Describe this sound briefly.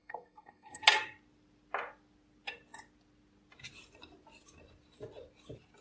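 Hand tools working the screws and nuts of a rusty sheet-metal guillotine tray: irregular metallic clinks, knocks and light scraping of a screwdriver and wrench against steel.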